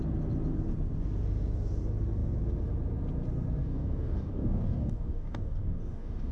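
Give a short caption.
Heavy truck's diesel engine running under way, heard from inside the cab as a steady low drone with road noise.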